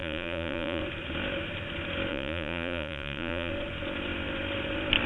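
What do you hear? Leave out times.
KTM 250 XC-F dirt bike's single-cylinder four-stroke engine running under changing throttle as it rides along a dirt trail, its pitch rising and falling.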